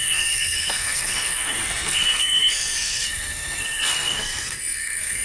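Rainforest insect chorus: a steady high-pitched hiss and whine, with a short rising chirp repeating about once a second. A brief rustle of leaves or sticks about three and a half seconds in.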